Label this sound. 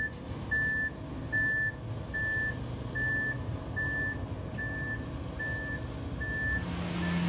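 backup alarm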